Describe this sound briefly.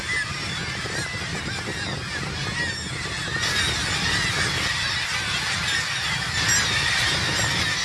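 Black-legged kittiwake breeding colony calling: a dense chorus of many birds giving short, shrill, overlapping calls all at once, over a steady low rumble.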